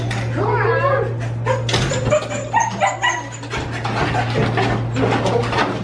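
Husky whining and yowling excitedly in greeting, a run of rising-and-falling howl-like calls. A steady low hum runs underneath.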